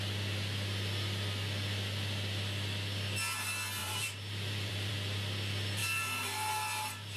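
Laminate boards sliding and rubbing across the laminate base of a crosscut sled, with two scraping swishes about a second long each, over a steady low machine hum.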